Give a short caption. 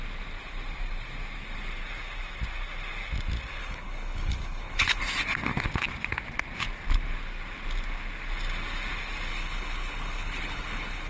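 Land yacht sailing across a dry lakebed: wind rushing over the camera microphone with a low rumble from the wheels rolling on the hard sand.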